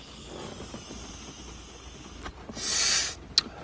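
A quiet drag on a vape pen, then a short, loud hissing exhale of vapour about two and a half seconds in, with a couple of small clicks around it.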